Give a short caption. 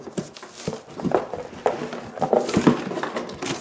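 A cardboard shipping box being unpacked by hand: the plastic packing strap pulled off and the cardboard flaps and inserts handled, an irregular run of scrapes, rustles and knocks.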